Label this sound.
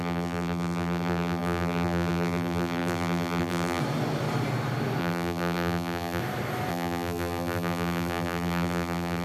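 freight train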